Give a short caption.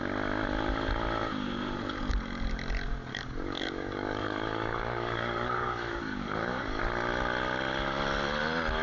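Pit bike engine revving hard under way, heard close up from the bike itself.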